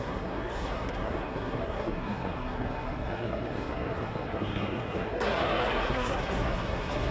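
Steady background hubbub of a large, busy hall, a mix of distant voices and general activity, with no single sound standing out; it gets louder about five and a half seconds in.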